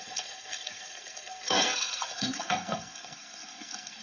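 Kitchen tap running steadily into a stainless steel pot in the sink, with one sharp clink a little under two seconds in and a few lighter knocks after it as a glass Erlenmeyer flask is set down into the pot.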